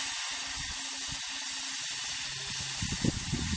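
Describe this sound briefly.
Oxy-fuel cutting torch hissing steadily as it cuts through steel plate.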